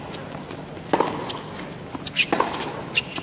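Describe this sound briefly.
Tennis rallies.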